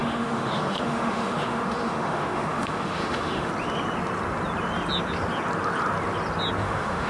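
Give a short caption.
River water flowing and lapping in a steady wash, with small ticks of water.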